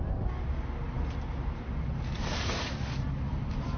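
Steady low road and engine rumble heard from inside a moving Jeep, with a brief hiss a little past halfway.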